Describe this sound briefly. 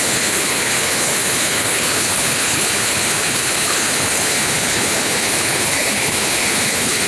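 Small waterfall pouring into a rock pool: a loud, steady rush of falling and splashing water.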